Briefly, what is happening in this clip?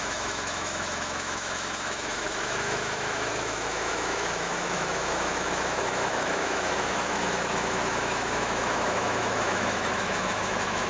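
Engine of a portable bandsaw mill running steadily at a constant speed.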